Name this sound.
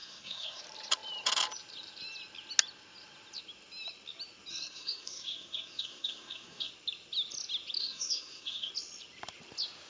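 songbird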